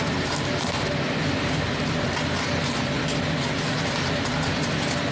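Tofu cubes rolled by hand in dry breadcrumbs in a plastic tub: faint crumbly rustles and a few light clicks over a steady low kitchen hum.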